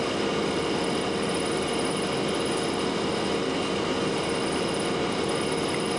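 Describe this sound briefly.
Blue Bird CS transit bus's Cummins ISC straight-six diesel running, heard from inside the bus.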